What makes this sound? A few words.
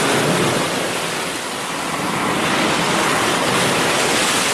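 lake waves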